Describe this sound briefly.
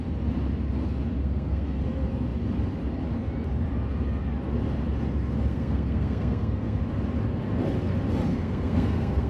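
Diesel-electric RGE 20 locomotive running as it approaches and passes beneath.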